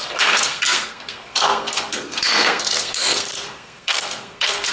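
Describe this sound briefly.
Ratchet wrench clicking in quick repeated strokes, in bursts with short pauses, as mounting bolts are tightened down.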